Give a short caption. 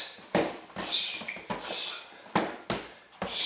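Two boxers sparring: gloves smacking on gloves and bodies in quick irregular strikes, with sharp hissing breaths.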